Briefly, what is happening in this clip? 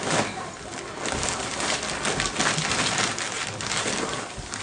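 Plastic tarp and plastic compost bag rustling and crinkling in irregular bursts as soil is mixed by hand.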